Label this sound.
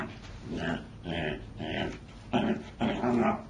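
dog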